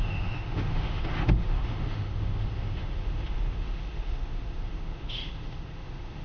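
A car rolling slowly, heard from inside the cabin: a steady low engine and tyre rumble that grows quieter toward the end as the car slows, with a few faint knocks.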